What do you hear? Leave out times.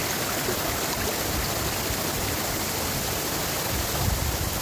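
Steady rush of falling and flowing water at a waterfall.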